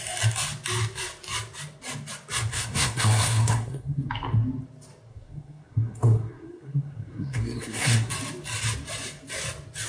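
Small Victorinox serrated tomato knife sawing through an onion on a wooden cutting board: faint rasping strokes in quick runs, pausing briefly between slices.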